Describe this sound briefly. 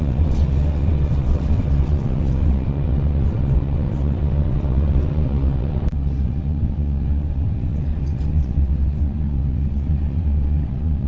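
Steady low rumble of a moving vehicle heard from inside.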